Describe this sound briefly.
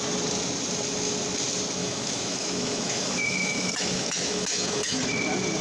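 A steady hiss runs throughout.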